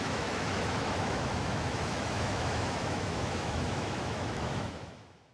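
Steady rush of breaking ocean surf and churning white water, cutting in suddenly and fading out over the last second.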